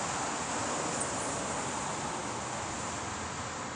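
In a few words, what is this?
traffic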